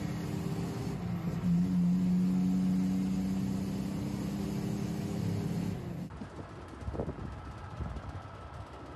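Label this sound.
truck engine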